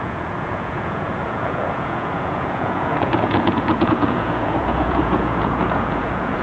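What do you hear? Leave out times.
Road traffic passing.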